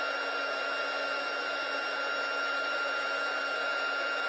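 Heat gun running steadily, blowing hot air onto a solder seal wire splice to shrink its sleeve and melt the solder inside: an even blowing hiss with a thin high whine.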